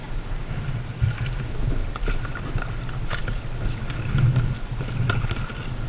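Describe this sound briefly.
Plastic kayak being paddled on calm water: the paddle dips and water laps and washes against the hull, with a few light knocks.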